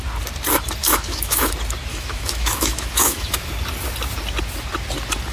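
Mouth sounds of eating boiled crayfish tail meat: irregular wet smacks and clicks of chewing and biting, over a steady low rumble.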